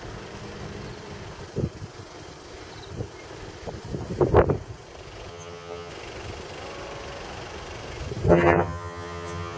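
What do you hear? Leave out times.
Steady running noise of a moving vehicle, with short bursts of people's voices a few times.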